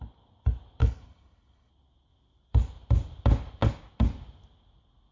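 Hammer driving nails into a cedar siding board: a light tap, two strikes, then a run of five strikes at about three a second.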